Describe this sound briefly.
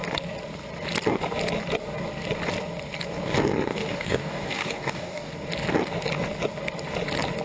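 Dishwasher rinse cycle heard from inside the tub: water spraying against the racks and walls over the steady hum of the wash pump.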